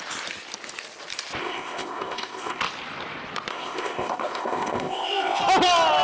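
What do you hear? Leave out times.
Ice hockey play heard from the goal: skate blades scraping the ice and sticks and puck clacking in many sharp knocks.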